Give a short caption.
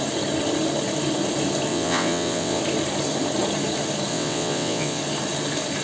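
Kitchen tap running steadily into a sink while rice is rinsed, with a faint steady hum under it.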